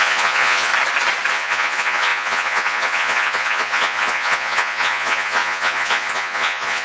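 A group of people applauding: dense, steady clapping.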